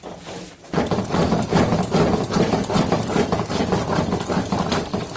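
A wooden dal masher (ghutni) twirled fast between the palms in an aluminium pot of boiled lentils: a rapid clatter of wood knocking on the pot and churning the mashed dal. It gets much louder about half a second in.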